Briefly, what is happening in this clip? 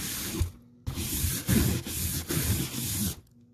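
Vacuum cleaner suction pulling up a pile of dirt, lint, paper confetti and small gems, with crackling grit.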